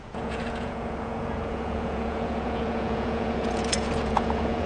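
A vehicle engine idling steadily with a low hum, starting abruptly about a third of a second in. A few light clicks are heard around four seconds in.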